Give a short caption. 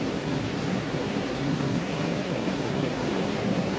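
Steady rush of running water in a creek.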